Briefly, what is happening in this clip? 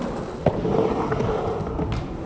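Skateboard wheels rolling and carving on a concrete pool bowl, the wheel roar swelling and fading in waves, with many sharp clacks of the board and trucks against the concrete.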